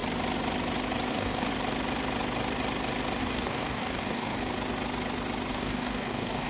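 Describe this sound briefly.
Isuzu Giga truck's diesel engine idling steadily.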